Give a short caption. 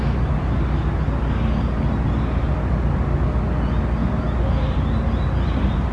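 Steady low mechanical drone with a faint hum, of the kind distant traffic or machinery gives, with faint high chirps now and then.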